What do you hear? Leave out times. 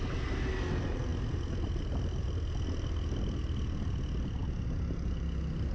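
Motorcycle riding along a road: the engine running steadily under way with wind rushing over the microphone, a dense low rumble with a faint steady whine above it.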